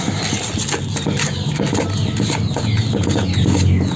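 A plastic spoon stirring a moist chicken feed mix of rice, azolla and feed crumbles in a plastic basin: irregular clicks and scrapes of the spoon against the basin.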